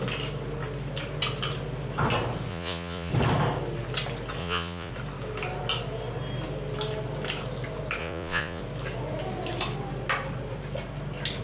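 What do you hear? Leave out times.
Eating by hand from steel plates: wet squishing of rice and curry mixed with the fingers, and chewing.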